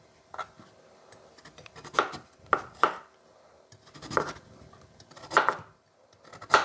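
Chef's knife slicing a peeled carrot into thick rounds on a plastic cutting board: about seven separate chops at an uneven pace, each stroke ending in a sharp knock on the board.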